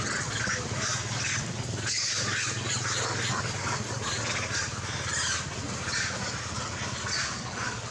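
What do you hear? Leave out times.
Outdoor animal chorus: many short, high calls in quick succession, over a steady low hum.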